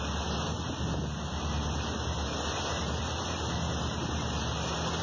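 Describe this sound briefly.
Passenger boat underway: a steady low engine rumble under a constant rush of water and wind.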